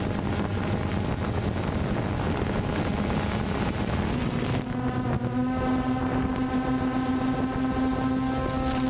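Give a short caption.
Quadcopter drone's motors and propellers whirring steadily, with wind rushing over the microphone.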